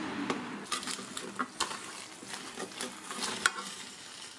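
Roast chicken and potatoes sizzling in the hot pot of an electric grill and air fryer while a metal fork and utensil turn the chicken over, making scrapes and sharp clicks against the food and the pan.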